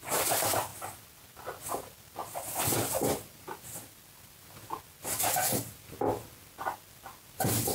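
A Teddy guinea pig popcorning on a fleece-covered wooden board. There are four bursts of scrabbling and fleece rustling with light knocks, about two seconds apart, and faint small ticks in between.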